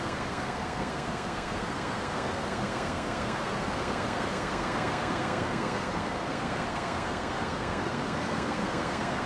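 Steady, even rushing hiss of background noise with no distinct events.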